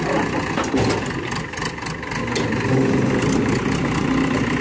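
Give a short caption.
Diesel engine of a JCB backhoe loader running under load while the front loader bucket works.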